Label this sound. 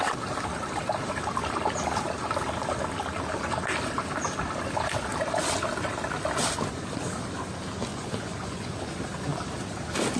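water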